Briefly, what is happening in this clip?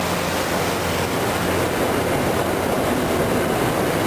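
MBTA Commuter Rail passenger coaches rolling past close by, a steady rumble of wheels on rail with some clatter.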